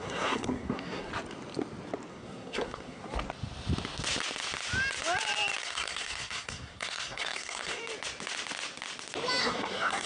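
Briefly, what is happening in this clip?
Consumer ground fountain fireworks spraying sparks.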